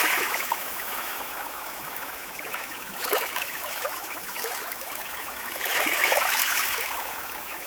The lapping of the waves, White Sea, Russia - The lapping of the waves
The lapping of the waves.
Плеск морских волн.